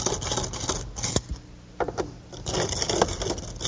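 Screwdriver turning the adjustment screws of an aluminum door threshold, a scratchy grinding of blade in screw with a few clicks, in two spells with a short pause between. It is setting the threshold's height against the bottom of the door.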